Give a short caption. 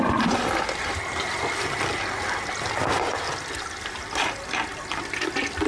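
Toilet flushing: a rush of water that slowly dies away.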